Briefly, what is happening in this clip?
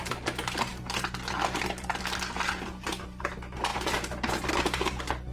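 Polystyrene foam packaging tray creaking and scraping under handling as foam darts are pulled out of its slots: a dense, continuous run of crackles and scratches.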